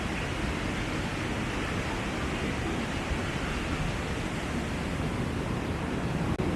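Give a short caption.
Waterfall rushing steadily, an even noise of falling water without breaks.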